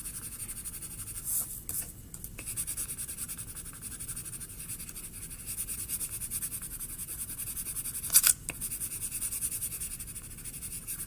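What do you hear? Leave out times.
Colored pencil scratching steadily on paper, shading a sky in with back-and-forth strokes.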